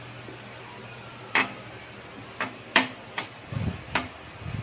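Close-up eating and handling sounds while a boiled banana is peeled and dipped into a bowl of fish-paste sauce: about five sharp clicks and taps spread over a couple of seconds, then low muffled rustling near the end.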